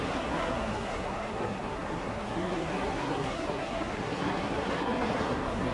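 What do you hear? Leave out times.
Sea surf breaking and washing over shore rocks, swelling and ebbing with each wave.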